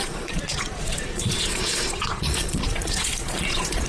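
Fingers squishing and mixing rice into oily fish curry on a plate, giving a run of small wet, sticky clicks and squelches.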